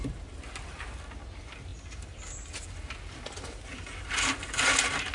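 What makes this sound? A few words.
handling noise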